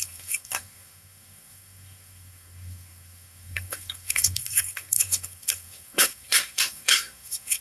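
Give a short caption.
Irregular sharp clicks and taps of a small bottle and its cap being handled: a few scattered ones early.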